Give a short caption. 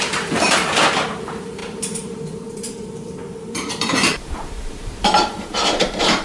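Stainless steel distiller canisters, lids and basket being handled, clinking and knocking irregularly against each other and the counter.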